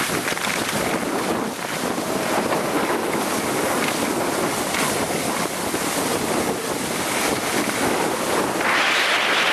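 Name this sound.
skis on snow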